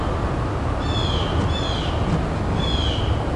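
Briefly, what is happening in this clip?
A bird calling: short calls that fall in pitch, given in pairs, about six in all, over a steady low background rumble.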